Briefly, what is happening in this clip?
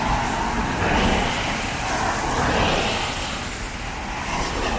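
Heavy rain hissing on a city street, with several swells of tyre noise from vehicles passing on the wet road.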